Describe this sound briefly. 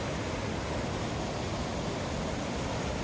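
Waterfall.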